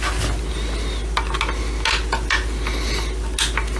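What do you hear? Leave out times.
Hand tools being picked up, set down and handled on a workbench: scattered light clicks, taps and clatters.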